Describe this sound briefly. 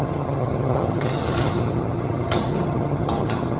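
Railway platform ambience: a steady low rumble with a few scattered light clicks and knocks.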